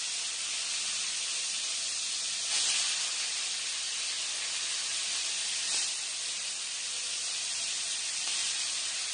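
Katla fish steaks sizzling as they shallow-fry in hot oil in a kadai: a steady high hiss. It flares louder briefly about three and six seconds in as further steaks go into the oil.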